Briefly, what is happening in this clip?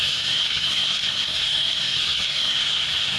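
Engine-driven grain flour mill (penepung) running steadily while grain is poured into its hopper, a constant low engine hum under a grinding hiss.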